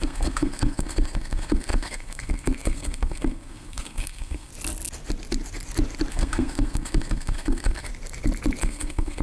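Chef's knife chopping napa cabbage into fine shreds on a wooden cutting board: quick knocks of the blade through the leaves onto the board, about four a second, with a short pause about three and a half seconds in.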